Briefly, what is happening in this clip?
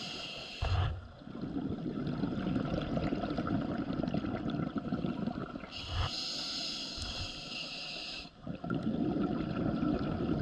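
Scuba diver breathing through a regulator underwater.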